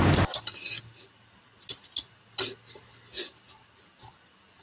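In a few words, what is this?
computer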